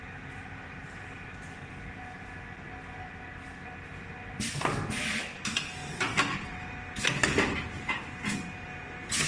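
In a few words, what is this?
casting machine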